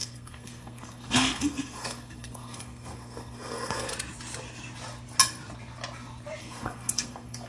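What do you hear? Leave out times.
A Pomeranian and a cat eating dog food from a shared bowl: the food and bowl click and clink irregularly.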